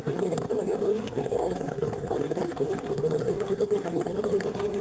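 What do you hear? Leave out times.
Riding noise from a bicycle-mounted camera: wind and rolling rattle with a steady hum.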